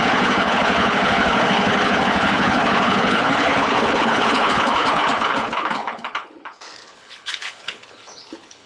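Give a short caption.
Small petrol engine of a homemade garden tractor starting and running steadily.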